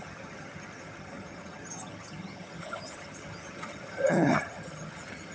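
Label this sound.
outdoor ambience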